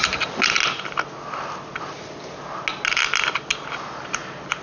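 Light metallic clinks and scrapes in two short flurries, one at the start and one about three seconds in, as steel mounting bolts are handled and started by hand into a starter motor on an aluminium engine case.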